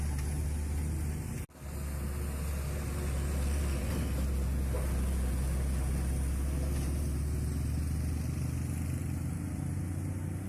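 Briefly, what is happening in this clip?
Heavy diesel trucks pulling through a bend, a deep steady engine drone from several separate passes cut together.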